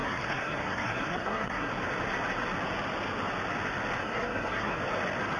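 Steady, even background hiss with no distinct events: the room tone of a lecture recording.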